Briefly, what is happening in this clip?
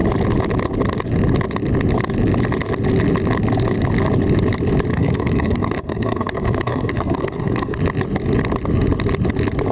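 Iceboat sailing fast on smooth lake ice: a loud, steady low rumble from its runners on the ice, picked up by a camera fixed to the hull.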